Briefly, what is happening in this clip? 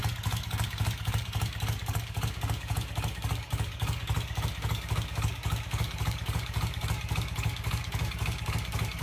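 1970 BSA A65 Lightning's 650cc parallel-twin engine idling steadily, with an even pulsing beat that does not change speed.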